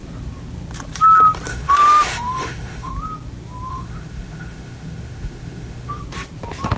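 A person whistling softly, a handful of short, slightly wavering notes in two phrases, with a brief rustle about one and a half seconds in.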